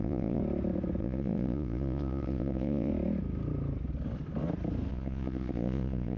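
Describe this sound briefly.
Dirt bike engine under way on a rough trail, its revs rising and falling as the throttle is worked, with the bike clattering over bumps.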